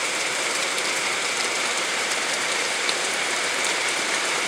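Steady rain falling on the trees and grass, with scattered single drops ticking close by.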